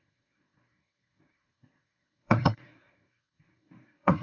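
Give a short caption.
Computer mouse clicking close to the microphone.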